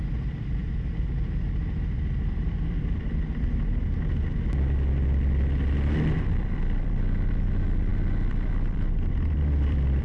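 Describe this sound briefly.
Rotax 503 two-cylinder two-stroke engine turning a Kool two-blade propeller, running steadily.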